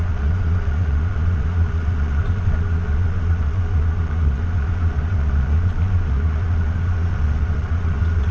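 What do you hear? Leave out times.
Tugboat's diesel engines running steadily under way: a loud, even, deep rumble with a constant hum riding on top.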